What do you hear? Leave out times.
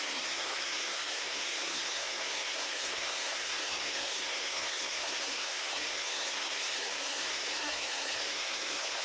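Khlong Lan Waterfall, a falls about 100 m high, pouring steadily over rock: an even, unbroken rush of falling water, more hiss than rumble.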